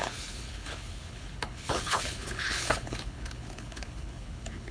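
Glossy pages of an album photobook being turned by hand: faint paper rustling and sliding, loudest about two to three seconds in.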